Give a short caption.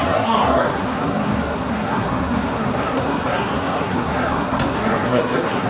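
Steady roar of glassblowing studio furnaces and ventilation.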